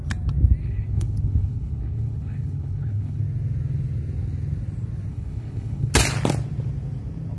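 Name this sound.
air rifle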